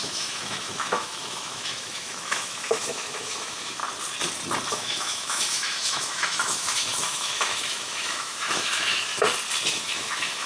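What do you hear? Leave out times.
Bacon and pancakes frying in a pan, a steady sizzle broken by sharp clicks and knocks now and then.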